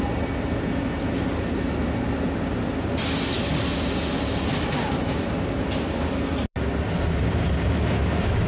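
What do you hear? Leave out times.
Steady low engine and road noise heard from inside a moving city bus.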